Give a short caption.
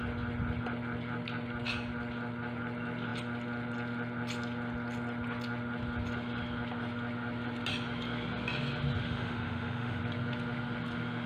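A steady electrical motor hum with an even, unchanging pitch, with scattered short clicks of a spoon and fork against plates and quiet eating sounds.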